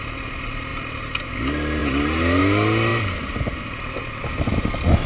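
Motorcycle engine revving up, its pitch rising for about a second and a half as the bike accelerates. Then, about two-thirds of the way in, a run of irregular knocks and clatter begins.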